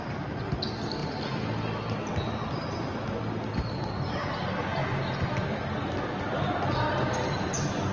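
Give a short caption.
Indoor game noise: overlapping voices of players and spectators, with occasional sharp impacts and short high squeaks.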